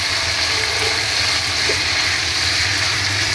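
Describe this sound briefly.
Bitter greens and bamboo shoots sizzling as they stir-fry in a pan, turned with chopsticks, with small clicks of the chopsticks against the pan.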